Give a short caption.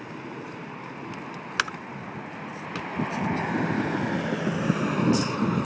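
Kick scooter's small wheels rolling on concrete pavement.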